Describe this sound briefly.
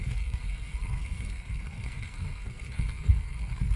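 Racing canoe under way, paddled hard, with water rushing past the hull. A heavy low rumble of wind and water on the microphone runs throughout, with a few irregular thumps.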